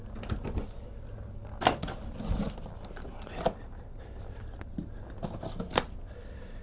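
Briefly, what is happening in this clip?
Cardboard shipping box and its packing being handled: rustling and scraping, with sharp clicks.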